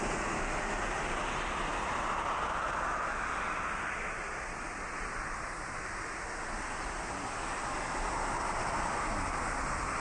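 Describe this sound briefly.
Jet airliner engine noise as the aircraft passes.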